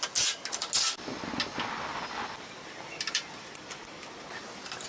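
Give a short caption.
Scattered metallic clinks and taps of hand tools and bolts on a motorcycle frame during reassembly.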